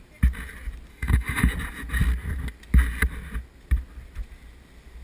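Skis scraping and shuffling on packed snow with poles knocking: a series of irregular knocks and short scrapes that die away about four seconds in.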